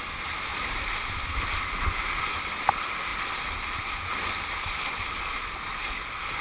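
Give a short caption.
Steady rush of whitewater churning around a kayak surfing a wave on an artificial whitewater course.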